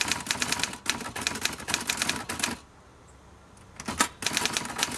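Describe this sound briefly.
1958 Royal FP manual typewriter being typed on at moderate speed: rapid keystrokes clacking.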